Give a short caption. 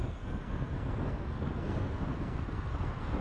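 Wind buffeting the microphone of a camera on a moving car, over a steady low rumble of road and engine noise.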